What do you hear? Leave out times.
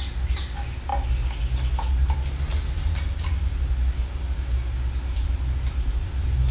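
Canaries chirping and trilling in short, repeated high phrases, over a steady low rumble.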